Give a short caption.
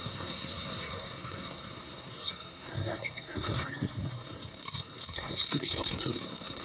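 Ford 4000 tractor engine revving up and easing off repeatedly as its front-end loader digs into sand, lifts and dumps the load, with clanks and rattles from the loader and bucket.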